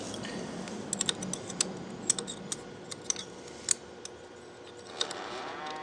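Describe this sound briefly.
Clicks, clinks and rattles of a Makita cordless oscillating multi-tool being handled and assembled, its metal accessory clamp and plastic parts knocking together, with some rustling.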